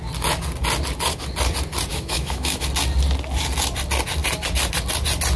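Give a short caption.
Scissors cutting through a brown kraft-paper package, with the stiff paper crackling and rustling in many short irregular snips and scrapes. A low steady rumble runs underneath.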